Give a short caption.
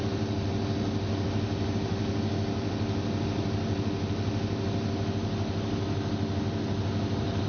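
Cessna 172's piston engine and propeller running at steady cruise power, heard from inside the cockpit: an even, unchanging drone with a strong low hum.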